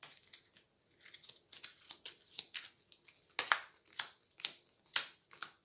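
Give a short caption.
Hero Realms playing cards being handled and laid down on a tabletop.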